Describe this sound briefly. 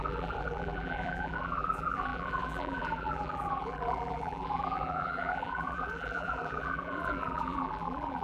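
Police siren wailing.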